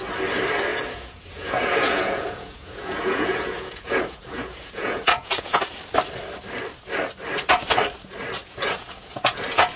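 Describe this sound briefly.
Sheet steel being rolled back and forth through an English wheel, stretching crown into an 18-gauge panel.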